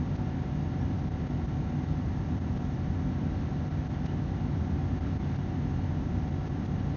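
A freight train of flatcars rolling past on the track, a steady low rumble.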